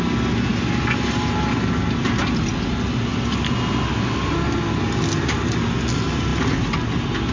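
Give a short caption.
Case CX80 excavator's diesel engine running steadily under digging load, heard from inside the cab, with a steady hydraulic whine over it. A few short knocks come through as the bucket works the dirt.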